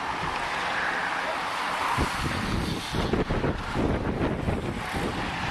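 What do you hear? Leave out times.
A pack of racing bicycles passing close by.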